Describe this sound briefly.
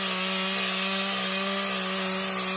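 Two-stroke chainsaw ripping a log lengthwise into boards, its engine running steadily under load.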